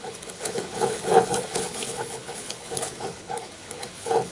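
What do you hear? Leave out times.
A knitting-loom hook scraping and clicking against the loom's pegs as yarn loops are lifted over them one by one.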